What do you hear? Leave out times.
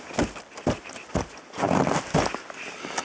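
Footsteps crunching through old, crusted snow.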